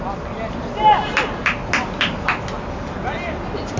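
Shouts from around a football pitch, then a short call and about six sharp hand claps in quick, even succession, roughly three a second.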